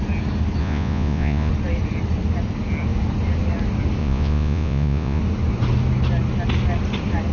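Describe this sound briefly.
A large vehicle engine idles steadily with a low rumble throughout, and faint voices talk in the background.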